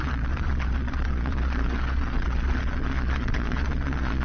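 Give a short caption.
Motorcycle engine running steadily at cruising speed, mixed with wind rushing over the bike-mounted camera's microphone: a loud, constant low rumble.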